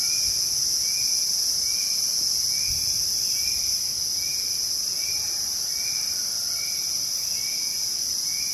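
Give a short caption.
Dense rainforest insect chorus: a steady, high-pitched drone.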